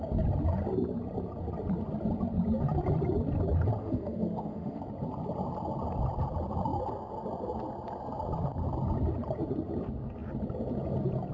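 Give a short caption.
Muffled underwater bubbling and rushing of air streaming from Sea Trek diving helmets, heard underwater through the camera.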